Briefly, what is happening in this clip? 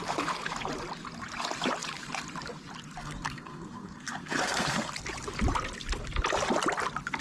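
Water splashing and sloshing in irregular bursts as a hooked fish thrashes at the surface on a pole rod's line.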